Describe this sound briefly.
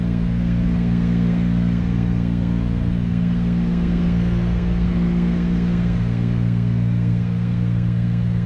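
Twin piston engines and propellers of a Cessna 310 droning steadily in flight, heard inside the cabin, a constant low hum with no change in pitch.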